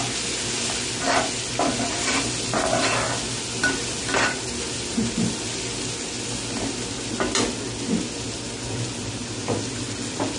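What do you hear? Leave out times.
A metal spatula scrapes and knocks against a black kadai as chicken masala is stirred, over a steady sizzle of frying oil.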